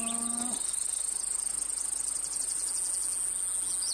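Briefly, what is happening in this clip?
Cicadas giving a steady high-pitched drone.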